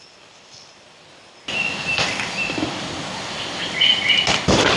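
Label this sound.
leaves rustling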